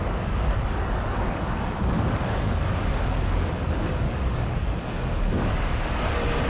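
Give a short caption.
Steady low rumble of vehicle noise, with no single event standing out.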